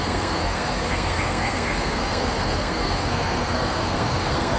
埔里鎮桃米里, Nantou County, Taiwan - Bird calls
Bird calls, Frog chirping, Brook
Zoom H2n MS+ XY